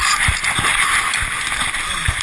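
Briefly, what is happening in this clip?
Mountain bike rolling fast downhill over rocky trail: tyres crunching and rattling over stones, the frame and parts clattering, with sharp knocks from hits.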